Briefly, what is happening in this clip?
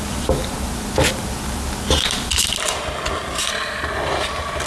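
Metal spatula and cake scraper spreading and smoothing whipped cream on a cake.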